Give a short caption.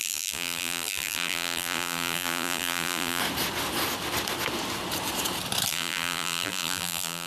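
Batoning: a wooden log baton knocking a Swiss Army knife blade down through an upright stick to split it lengthwise.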